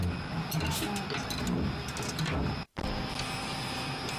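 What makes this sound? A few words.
valve handle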